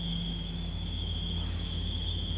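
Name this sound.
machine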